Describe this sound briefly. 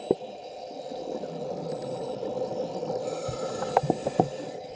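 Underwater ambience picked up by a submerged camera.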